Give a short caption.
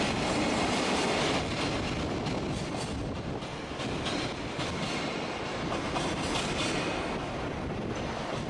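Freight train of empty container flat wagons rolling past, a steady rumble with the wheels clattering over rail joints.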